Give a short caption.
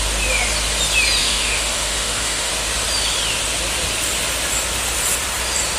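Forest ambience: the steady rushing hiss of a distant waterfall.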